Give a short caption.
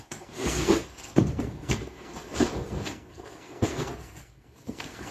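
Cardboard scraping and rubbing against cardboard as an inner box is pulled out of a larger shipping box, with a few dull knocks.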